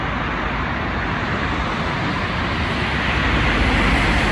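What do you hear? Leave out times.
Road traffic passing on the street below.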